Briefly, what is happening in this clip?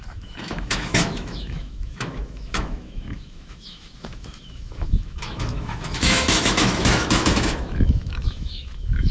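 Pigs grunting and rooting.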